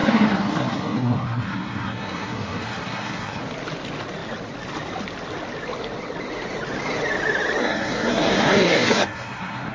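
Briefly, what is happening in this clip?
Electric drive motors and gearboxes of radio-controlled scale off-road trucks whining as they plough through a muddy puddle.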